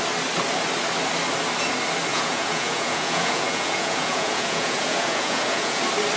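Steady rushing noise of a commercial kitchen with its gas burners lit.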